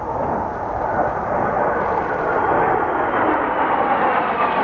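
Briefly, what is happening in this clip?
A formation of Kawasaki T-4 jet trainers passing overhead. Their jet noise builds to a loud rush.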